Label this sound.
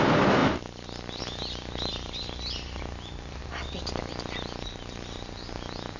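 train horn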